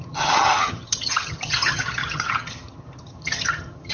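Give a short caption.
Wet squelching and dripping of milk as a mash of ground dry fruits is squeezed by hand to press out its extract, in several short irregular bursts.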